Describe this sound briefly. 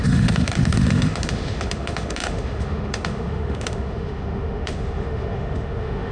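Consumer aerial fireworks barrage: a dense, rapid stream of crackling pops and reports.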